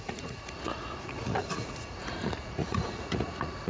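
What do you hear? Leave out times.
Small clicks and rustling handling noises.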